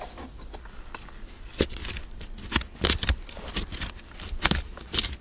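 Hand digging in gravelly privy soil: irregular scrapes and sharp clicks of dirt and small stones being raked away from a buried glass bottle, with a cluster of clicks around the middle.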